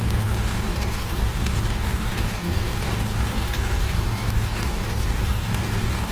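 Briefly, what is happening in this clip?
Steady rain falling, an even hiss with a low rumble underneath.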